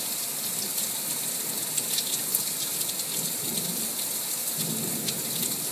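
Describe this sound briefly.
Heavy rain falling steadily in a thunderstorm.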